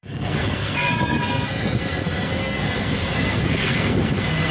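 Electric street tram running alongside a stop: a steady low rumble with a thin high whine throughout, and a few brief higher tones about a second in.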